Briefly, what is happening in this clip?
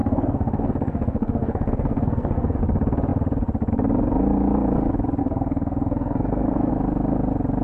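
Adventure motorcycle engine running under load as the bike climbs a rocky trail, with a steady engine note.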